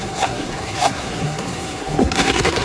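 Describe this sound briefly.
Pestle pounding spices in a shallow clay mortar.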